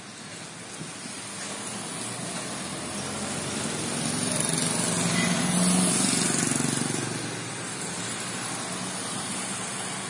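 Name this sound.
vehicle engine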